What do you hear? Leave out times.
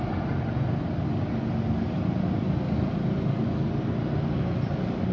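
Steady low rumble of city traffic.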